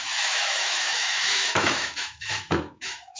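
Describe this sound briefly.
Light knocks of a stone pestle working in a mortar.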